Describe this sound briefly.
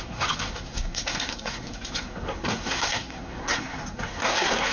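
Scattered rustling, crinkling and light clicks from cardboard trading-card boxes and foil-wrapped packs being handled on a table, coming in short clusters with quiet gaps between.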